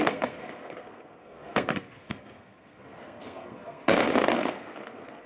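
Aerial fireworks going off: a loud crackling burst right at the start and another about three and a half seconds in, with sharp single bangs between them and near the end.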